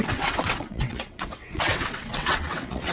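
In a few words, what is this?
laughter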